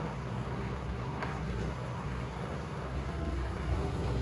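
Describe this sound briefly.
Small gasoline engine of a Countyline 25-ton hydraulic log splitter running steadily as rounds are split.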